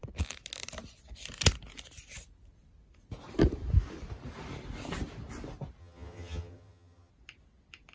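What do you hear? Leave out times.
Small spring-powered plastic toy dart gun being handled and cocked: scraping and clicking of plastic parts.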